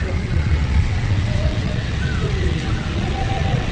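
Outdoor ambience of an open cricket ground: a steady low rumble, with faint distant calls and voices from the players rising and falling over it a few times.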